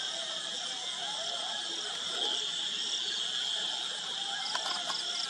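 Night insect chorus, a steady shrill with pulsing trills above it, over many faint, overlapping short animal calls that rise and fall in pitch. A few clicks come near the end.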